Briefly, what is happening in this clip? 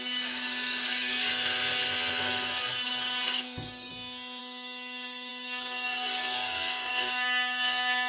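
Milwaukee M18 Fuel oscillating multi-tool running with a plunge-cut blade and cutting into a wooden board.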